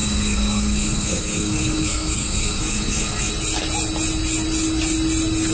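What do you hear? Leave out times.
Steady low electrical hum of a quiet room, with faint eating sounds.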